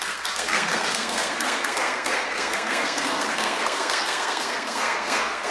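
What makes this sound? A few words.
audience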